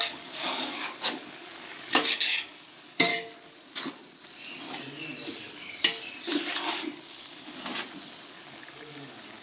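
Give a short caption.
Meat, potatoes, cabbage and capsicum sizzling as they fry in a large metal cooking pot, while a metal spatula scrapes and knocks against the pot's sides as the mix is stirred.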